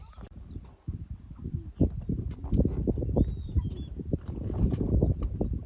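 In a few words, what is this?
lion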